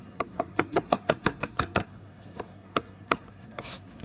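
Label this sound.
knife chopping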